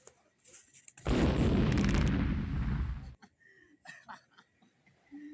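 A sudden, very loud explosion-like blast that lasts about two seconds and then dies away.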